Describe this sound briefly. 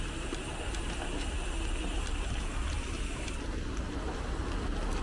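Wind rumbling on the microphone of a moving bicycle, over steady city street and traffic noise.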